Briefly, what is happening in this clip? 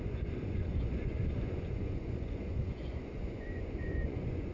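Airflow buffeting the microphone of a camera on a flying paraglider, a steady low rush, with a few runs of short high beeps from the pilot's variometer.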